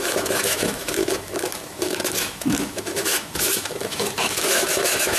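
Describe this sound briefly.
Hands rubbing and pressing down glued paper onto a cardboard box, quick back-and-forth strokes in several bursts with quieter stretches between, smoothing it so the glue takes everywhere.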